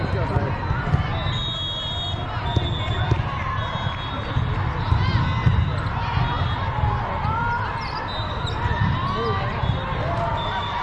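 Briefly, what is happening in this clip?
Busy indoor volleyball hall: many overlapping voices of players and spectators, with a volleyball bouncing and thudding during play and short high squeaks now and then.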